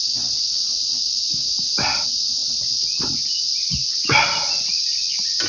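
Steady high-pitched drone of a summer insect chorus, with a few brief close noises over it, the loudest about four and a half seconds in.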